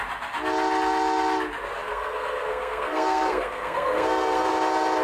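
Steam locomotive whistle sounding a chord of several notes in three blasts, long, short, long, over the steady running noise of the train.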